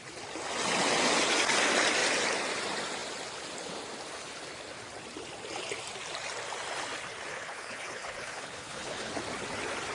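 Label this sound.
ocean waves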